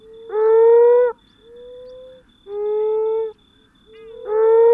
Temeraire Rd, Rottnest Island WA, Australien - Sounds of Moaning Frogs and Paradise Shelducks in the night
Moaning Frogs calling from burrows in the ground. Shelducks calling from nearby lake, on a calm and warm night. Recorded with a Sound Devices 702 field recorder and a modified Crown - SASS setup incorporating two Sennheiser mkh 20 microphones.
Western Australia, Australia, 3 May 2012